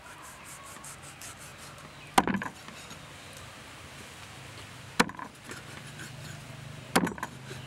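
Meat cleaver chopping through stingray flesh onto a chopping board: three sharp chops a couple of seconds apart.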